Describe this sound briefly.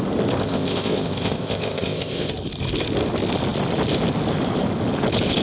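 Mountain bike rolling along a dirt trail: a steady rush of wind on the camera microphone mixed with knobby-tyre noise on dirt, and a few sharp rattles from the bike over bumps.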